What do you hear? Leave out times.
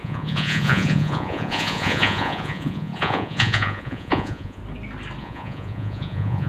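Water running and splashing during a dog's bath.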